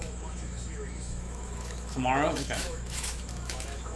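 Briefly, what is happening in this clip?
Trading cards and foil card packs being handled on a table: soft rustles and light clicks as card stacks are squared and packs are moved.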